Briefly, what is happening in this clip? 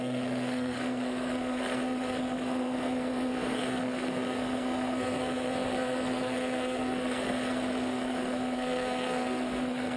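E-flite Apprentice RC plane's electric motor and propeller running steadily in flight: a constant pitched hum with air rushing past.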